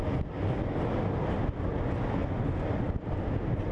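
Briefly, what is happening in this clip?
Schwarzkopf steel roller coaster train running at speed along its track, with a steady loud rumble of wheels on steel rails and constant clattering.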